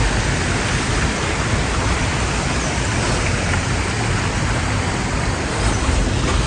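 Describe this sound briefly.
Steady outdoor background noise with a low rumble underneath, and a few faint high chirps now and then.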